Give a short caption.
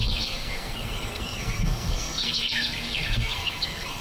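Songbirds chirping and trilling in spring woodland, many short overlapping calls over a low steady rumble.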